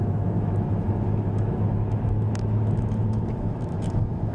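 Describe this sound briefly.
Car cabin noise while driving: a steady low engine and road rumble.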